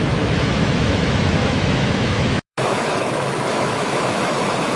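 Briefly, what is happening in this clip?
Steady rush of a large waterfall with a deep rumble.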